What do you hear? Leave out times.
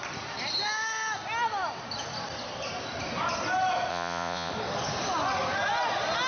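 Live youth basketball game on a hardwood gym court: a ball bouncing on the floor, sneakers squeaking in short chirps, and the voices of players and spectators, all echoing in a large hall.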